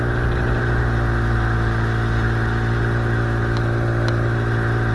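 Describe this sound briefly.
Boat outboard motor running at a steady cruising speed, heard from aboard the moving inflatable boat.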